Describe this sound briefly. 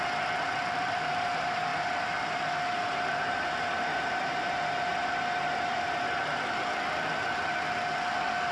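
Flexographic label printing press running at speed: a steady mechanical drone with a constant whine over it.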